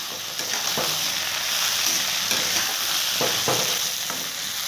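Mushrooms, peas and onions sizzling in hot oil in a wok while a metal spatula stirs them, scraping against the pan in short strokes every second or so.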